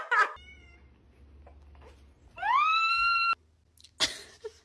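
A domestic cat meowing once, a long call that rises and then holds steady before cutting off suddenly. Laughter in the first half-second, and a short knock near the end.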